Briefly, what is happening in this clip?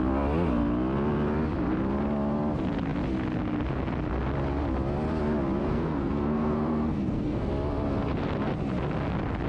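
Yamaha YZ250F motocross bike's four-stroke single-cylinder engine running hard, its pitch rising and falling again and again as the rider accelerates and backs off.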